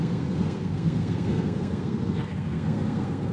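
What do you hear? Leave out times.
Steady road and engine noise inside the cab of a vehicle driving at highway speed.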